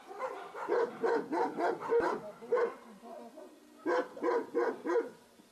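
A dog barking repeatedly in quick runs of short barks, with a pause about two and a half seconds in.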